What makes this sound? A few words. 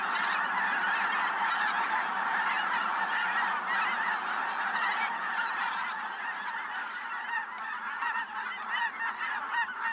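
geese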